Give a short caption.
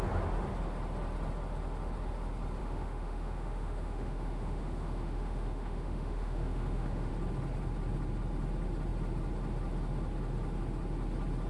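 Steady low rumble and hum heard inside a parked vehicle's cabin.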